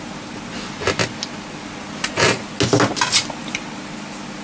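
Screwdriver scraping and clicking on a stripped screw in a plastic UK mains plug as it is pressed and turned, in scattered short clicks about a second in and again in a cluster between two and three and a half seconds. The screw had been over-tightened and has torn the threads out of its hole in the plastic.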